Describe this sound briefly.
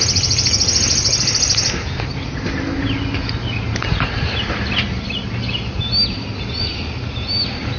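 Backyard ambience: small birds chirping on and off.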